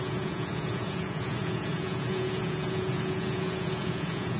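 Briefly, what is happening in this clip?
Sliced onion sizzling in hot oil in a wok, stirred with chopsticks.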